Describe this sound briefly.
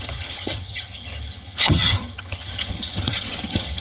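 An axe chopping into a fallen log.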